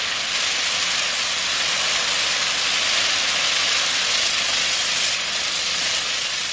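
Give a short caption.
High-pressure water jet from a hydro-blasting lance hissing steadily as it strips epoxy paint striping off asphalt, with a faint low engine hum underneath.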